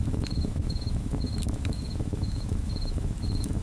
Stereo Recording of a cricket at our Fireside during a Hiking Trip through the Negev.